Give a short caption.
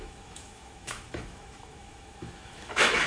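Raw steak being handled and cut into chunks with a kitchen knife on a tiled counter: a few light clicks.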